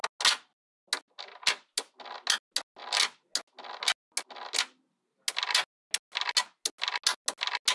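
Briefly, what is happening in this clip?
Small magnetic balls clicking and snapping together in quick, irregular runs of sharp clicks. Two longer stretches of steady scraping noise start and stop abruptly.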